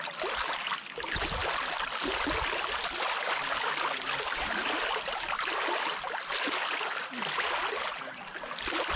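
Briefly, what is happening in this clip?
Water splashing and lapping, with uneven sharp splashes throughout.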